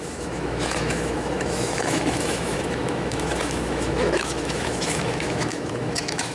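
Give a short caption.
Cardboard and foam gimbal packaging being handled: scattered light clicks, taps and short scrapes at irregular intervals over a steady low hum.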